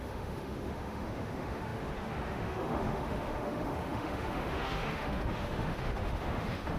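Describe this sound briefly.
Go-kart running with heavy wind noise on the microphone, a steady rushing rumble.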